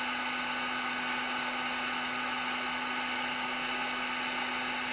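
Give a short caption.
Small electric dual-temperature heat gun running steadily, its fan blowing hot air with an even hum, as it shrinks heat-shrink tubing onto a connector housing.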